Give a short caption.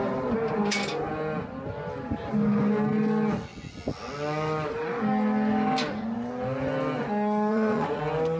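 Cows and calves mooing almost without a pause, many calls overlapping; some moos rise and fall and others are held long and steady. The cattle are calling as they are let out of their winter barn.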